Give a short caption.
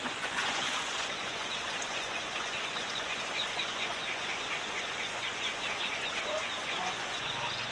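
Outdoor ambience.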